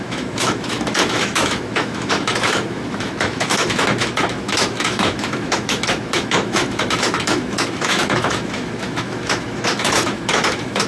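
Rain popping: raindrops hitting in uneven, sharp taps, several a second.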